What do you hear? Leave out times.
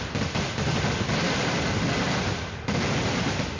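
Kerala-style vedikkettu firecracker barrage.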